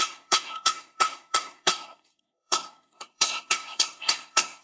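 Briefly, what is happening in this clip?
Hammer blows on the steel disc of a rotary mower, striking at a blade mount to knock the blade off, with the disc ringing after each blow.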